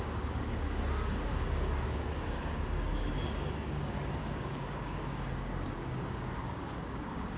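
Street traffic: a motor vehicle's engine running with tyre noise, swelling a little about one and a half to three and a half seconds in.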